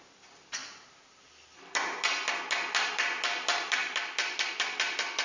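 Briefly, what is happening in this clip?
A soft-faced mallet tapping a metal end fitting onto a drive shaft tube: two single knocks.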